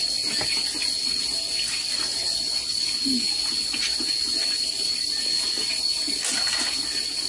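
Insects giving one steady high-pitched drone, with faint footsteps on a stone floor and one sharp click about two-thirds of the way through.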